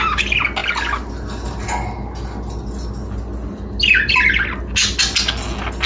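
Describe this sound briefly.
A flock of pet budgerigars chirping and chattering softly.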